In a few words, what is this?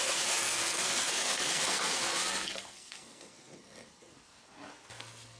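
bathtub tap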